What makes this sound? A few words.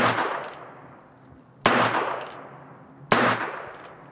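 revolver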